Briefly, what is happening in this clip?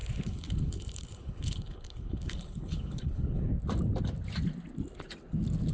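Scattered clicks and knocks from a banded grouper being unhooked from a lure and dropped into a wooden boat, over a steady low rumble of wind on the microphone.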